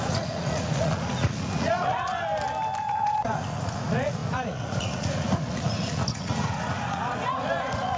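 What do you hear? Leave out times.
Fencers' shoes squeaking and stamping on the piste during foil bouts, in short bursts of quick gliding squeaks with sharp footfalls, over the voices and murmur of a large competition hall.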